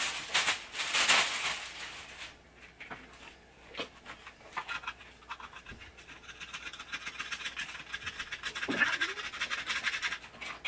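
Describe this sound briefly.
Hand brush sweeping debris and dried dirt across a grimy kitchen floor into a plastic dustpan: irregular bristle-scraping strokes with pauses and a few knocks of the pan.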